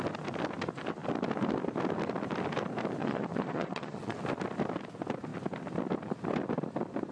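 The 401 Nailhead V8 of a 1949 Ford F1 truck running as the truck drives along, heard from inside the cab, with wind buffeting the microphone.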